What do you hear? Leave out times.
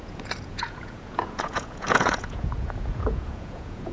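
Scattered light clicks, scrapes and rustles of a fish and fishing gear being handled in a plastic kayak, in short bursts.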